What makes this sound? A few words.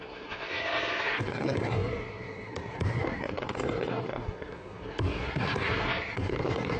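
fireworks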